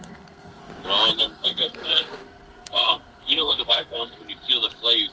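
Speech only: a man talking, starting about a second in, with no other clear sound.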